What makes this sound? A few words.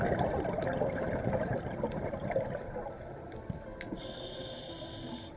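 scuba bubbles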